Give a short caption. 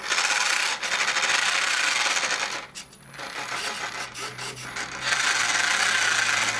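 Drive motor and gears of a small electric RC car, its body removed, running in spurts: it whirs loudly, cuts out briefly several times and starts up again as it is driven back and forth.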